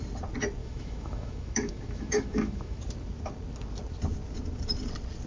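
Expanding reamer being turned by hand in the bore of a hand wheel, cutting the hole open. It gives quiet, irregular clicks and ticks, about eight of them, spaced unevenly as the wrench is worked.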